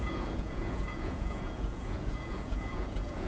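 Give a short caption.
Steady rumble and clatter of a steam traction engine and the wagon it tows, heard from aboard the moving wagon, with faint clicks running through it.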